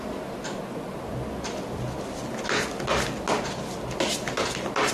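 Tarot cards being handled: a quiet stretch, then about halfway through a run of sharp clicks, several a second.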